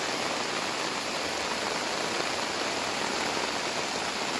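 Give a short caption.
Heavy rain falling steadily onto a flooded street, an even dense hiss.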